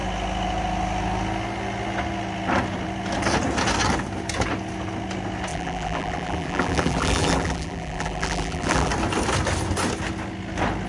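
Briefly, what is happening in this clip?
Komatsu skid steer's diesel engine running steadily while its grapple crushes an old camper, with repeated cracking and splintering of the wooden frame and crumpling of the sheet-metal siding.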